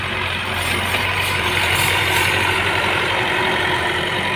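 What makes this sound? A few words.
tractor engine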